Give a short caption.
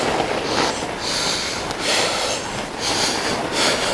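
Fat bike rolling over packed snow on 45NRTH Dillinger fat tyres, a steady low rumble of tyre and wind noise.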